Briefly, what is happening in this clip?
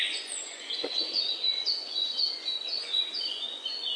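A flock of waxwings calling.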